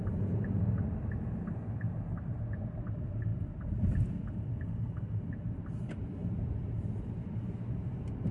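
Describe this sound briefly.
Steady low rumble of engine and tyre noise heard inside a car cabin while driving, with a few brief louder swells.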